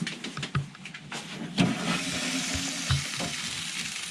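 Marinated tuna sosaties in a hinged wire braai grid sizzling over hot coals, a steady hiss that starts about two seconds in. Before it come a few light metallic clicks and a knock as the grid is set down on the braai.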